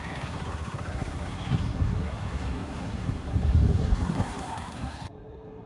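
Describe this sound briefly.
Road traffic passing close on a bridge.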